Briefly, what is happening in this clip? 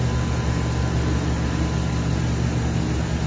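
Steady hum of a running Hilliard chocolate enrobing line, its motors and conveyor belt carrying into the cooling tunnel: an even, low machine drone with a faint steady whine above it.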